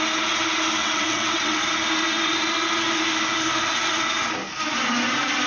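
Electric motors of a caravan wheel mover running steadily, their drive rollers pressed against the trailer's tyres to move it forward. The whine cuts out briefly near four and a half seconds in and resumes a little lower in pitch.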